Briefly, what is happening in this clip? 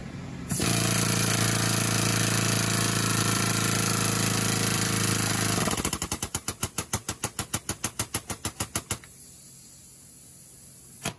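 Air-driven hydraulic pump of a Parker hose crimper running as it works the crimp.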